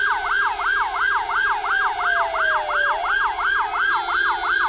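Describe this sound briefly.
Vehicle sirens sounding together as the signal for a minute of silence.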